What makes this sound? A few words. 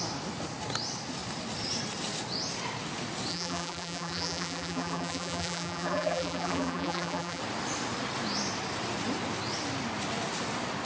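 wildlife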